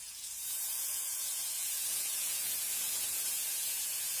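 Cachaça poured into a hot pan of browned butter and seared short rib, flashing into steam. A steady frying sizzle turns into a much louder, even hiss about half a second in, and holds there.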